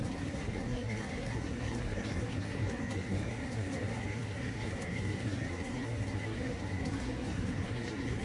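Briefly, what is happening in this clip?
Aquarium water trickling and dripping steadily, with fine ticking splashes over a low, steady hum typical of a running tank filter.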